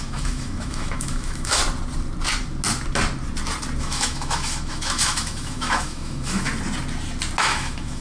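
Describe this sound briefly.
Trading-card box and packs being handled and opened: scattered sharp taps, clicks and crinkles of cardboard and wrappers set down on a counter, over a steady low hum.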